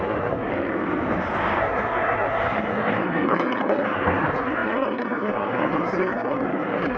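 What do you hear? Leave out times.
Loud, steady jet noise from the two General Electric F414 turbofan engines of an F/A-18 Super Hornet flying a tight display turn.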